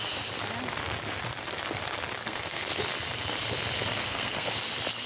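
Steady hissing noise, like rain on pavement, with a few faint clicks.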